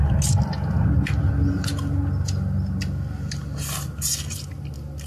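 Small crisp clicks and crackles of cooked shrimp shells being peeled by hand and bitten, the loudest about four seconds in, over a low rumble that fades away.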